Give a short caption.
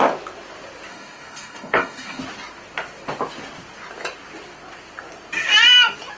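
Aluminium kettle and cups knocking and clinking against a gas-stove grate and a kitchen counter, a handful of separate sharp clinks.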